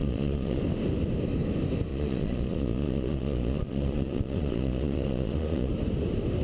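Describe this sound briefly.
Steady, loud rush of airflow over the microphone of a camera mounted on the wing of a hang glider in flight.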